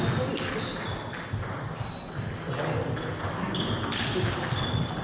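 Table tennis balls knocking off bats and tables, a few sharp clicks spread through, over background voices in a sports hall.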